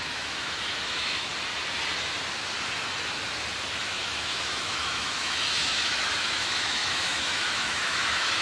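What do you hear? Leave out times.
A train's steady rushing noise, growing gradually louder.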